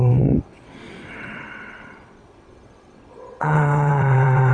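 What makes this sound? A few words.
male voice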